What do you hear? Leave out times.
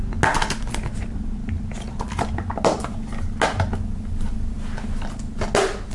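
Plastic DVD case being handled and opened.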